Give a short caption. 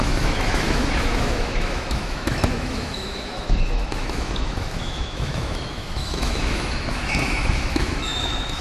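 Boxing sparring: gloved punches thudding on bodies and guards and feet shuffling on the ring canvas, an irregular run of thumps and scuffs throughout.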